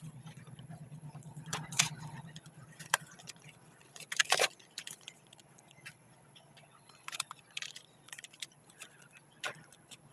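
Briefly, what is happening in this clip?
Scattered small clicks, taps and short rattles of a portable Bluetooth speaker's housing and circuit board being handled, over a faint steady low hum.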